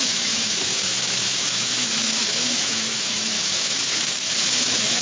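Chicken skewers sizzling on a flat-top griddle: a steady hiss.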